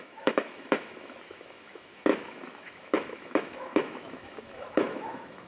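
Aerial firework shells bursting, about ten sharp bangs at irregular intervals, each trailing off briefly.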